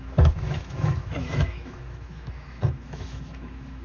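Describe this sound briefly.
Handling noise from the recording phone.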